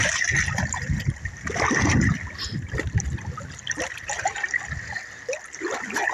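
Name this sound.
wading footsteps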